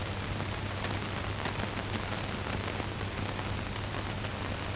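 Steady hiss and low mains-type hum of an old film soundtrack, with faint scattered crackles.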